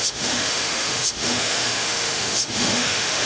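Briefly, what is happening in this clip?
2002 Ford Taurus's 3.0-litre V6 running under the hood while the throttle is snapped open and let fall back several times, a snap-throttle test, with a strong hissing intake and engine noise and brief dips between the revs.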